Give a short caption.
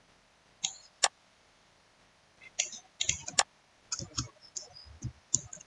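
Computer mouse clicking in short, irregular clusters of sharp clicks, with quiet gaps between them.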